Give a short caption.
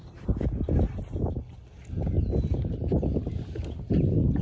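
Wind on the microphone and water sloshing around a boat.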